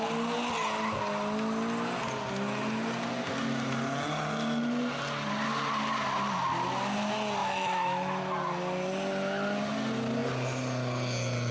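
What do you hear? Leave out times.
Car engines revving up and down over and over while cars slide around a roundabout, with tyres squealing and skidding.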